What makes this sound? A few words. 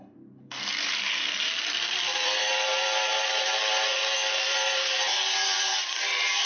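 angle grinder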